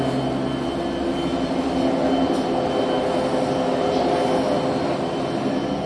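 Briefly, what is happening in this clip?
Ropeway station bullwheel and drive machinery running: a steady mechanical hum with several steady tones.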